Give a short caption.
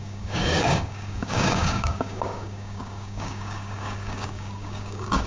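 Hand carving tool cutting and paring into a wooden relief: irregular scrapes and small clicks as the blade slices through the wood.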